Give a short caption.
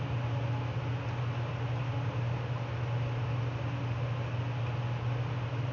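Steady low hum with an even hiss over it, the constant background noise of the recording.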